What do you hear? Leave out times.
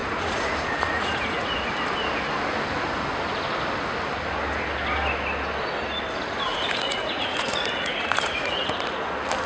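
Outdoor ambience.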